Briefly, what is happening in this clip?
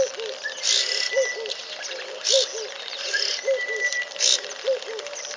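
Wild birds calling and chirping.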